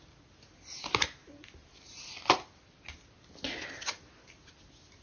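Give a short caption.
Cards being handled on a table: a few faint, brief papery swishes and slaps as cards are drawn and laid down.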